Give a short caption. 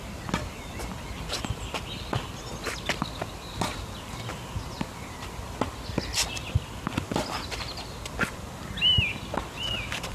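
Tennis rally.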